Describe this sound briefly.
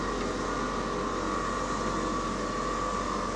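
Diesel engines of heavy asphalt-paving machinery running, a steady drone with several held tones.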